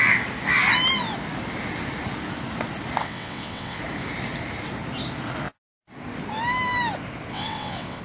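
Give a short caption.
Kitten mewing over and over, short high cries that rise and fall in pitch, some much louder than others, in protest as a hand prods it.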